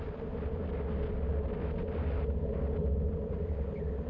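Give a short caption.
Wind rushing over the microphone of an action camera on a bicycle descending a mountain road at about 55 km/h: a steady, heavy low rumble with a constant hum.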